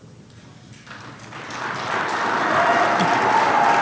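Audience applauding: clapping starts about a second in and builds to steady applause.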